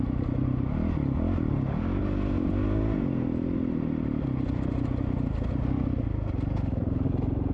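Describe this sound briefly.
Honda CRF450RL's 450 cc single-cylinder four-stroke engine running at low to moderate revs, its pitch wavering and rising briefly a few times with the throttle, with tyres and chassis clattering over loose rocks on the dirt trail.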